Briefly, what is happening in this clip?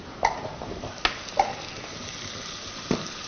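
Chopped vegetables (spring onion, zucchini, carrot, pepper) sizzling in butter and olive oil in a pot as they are lightly sautéed to soften, stirred with a spoon that knocks against the pot several times.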